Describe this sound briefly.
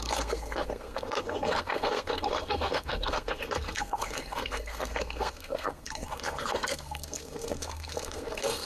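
Close-miked eating sounds: wet chewing and mouth smacks as rice and chicken curry are eaten by hand, with crunches from raw cucumber slices and squishing as fingers work the rice into the gravy.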